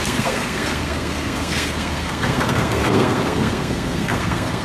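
Steady rumble of a working commercial kitchen, with gas burners alight, and a single sharp knock about three seconds in.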